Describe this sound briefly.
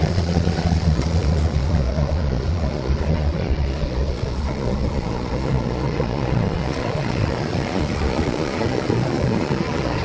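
Automatic car wash machinery running, heard from inside the car's closed cabin.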